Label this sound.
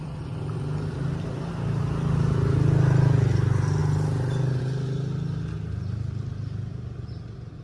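vehicle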